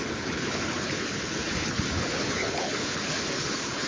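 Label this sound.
ocean waves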